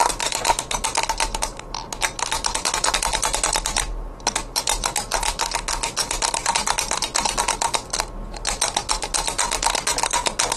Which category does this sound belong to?
Sound effects > Objects / House appliances